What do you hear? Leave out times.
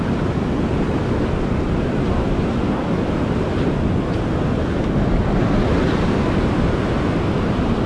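Ocean surf breaking and washing up a sandy beach in a steady rush, with wind buffeting the microphone.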